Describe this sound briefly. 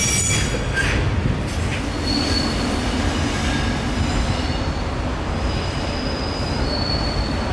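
An EF65 electric locomotive and its freight wagons moving slowly during shunting: a steady low rolling rumble.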